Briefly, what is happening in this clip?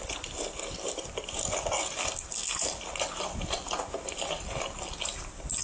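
Close-up wet chewing and smacking of a big mouthful of spicy noodles, dense with small mouth clicks.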